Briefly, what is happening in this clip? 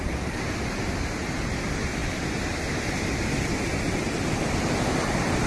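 Sea surf washing up the beach.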